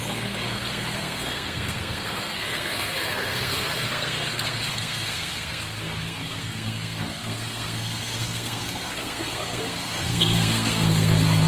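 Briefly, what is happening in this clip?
Steady hiss of heavy rain.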